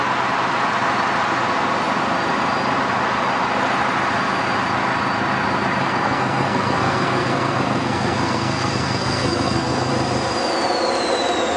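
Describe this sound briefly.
An NIR 80 Class diesel-electric multiple unit, an English Electric-engined 'thumper', running towards the listener with a steady low engine drone and a high whine.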